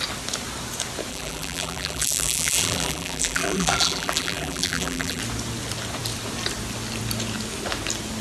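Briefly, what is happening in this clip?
Mostly quiet soft chewing, with a few scattered clicks and small cracks of shellfish shell being picked apart by hand.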